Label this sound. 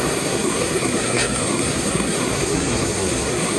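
gas stove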